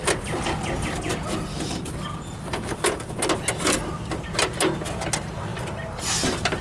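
Sharp metallic clicks and clacks of the latch rods and inside latch mechanism being worked by hand inside a steel Jeep CJ door, a handful of them, most bunched about two and a half to four and a half seconds in, with a short scrape near the end.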